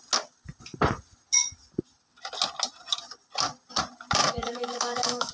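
Irregular small clicks and taps of fingers working plastic wire connectors on an amplifier circuit board, coming thicker in the second half.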